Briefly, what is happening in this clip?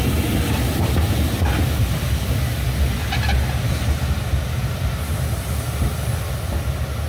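Manx Electric Railway electric tram and its open trailer rumbling close by as they pull away, the low rumble fading steadily.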